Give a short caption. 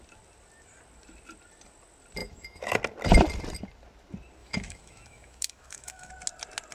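Birds landing on and feeding from glass jars and a plastic tray: irregular glassy taps and clinks of beaks and claws on glass, with a few louder knocks.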